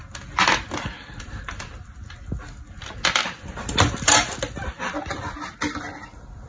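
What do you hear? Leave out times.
Irregular light clicks and taps of a wired earphone cable, its plastic plug and earbuds being handled and knocked against a wooden desk.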